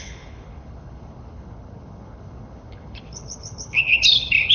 Moabit, Berlin, Germany - Midnight nightingale, crystal clear
Berlin's nightingales are a joy to hear when coming home at night. Their songs from the dark interiors of parks, cemeteries, railway edges and playground bushes, are crystal clear even from a distance and they don't seem to mind if you approach more closely to listen. During late April and early May they are in full voice, particularly on warm nights.